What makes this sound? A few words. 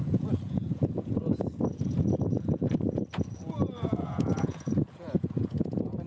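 voice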